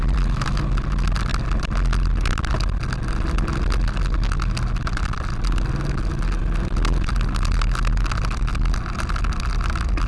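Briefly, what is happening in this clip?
Honda XRV750 Africa Twin's V-twin engine running under way, mixed with heavy wind buffeting on the bike-mounted microphone.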